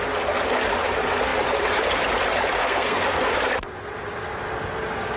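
Steady rush of running water. About four seconds in it cuts off suddenly, leaving a quieter low rumble.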